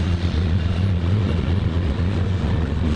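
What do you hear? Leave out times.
Freight train of covered hopper cars rolling past close by: a steady, loud rumble of wheels on the rails.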